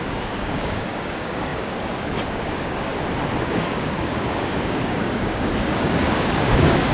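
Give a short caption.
Atlantic surf breaking and washing over rock ledges.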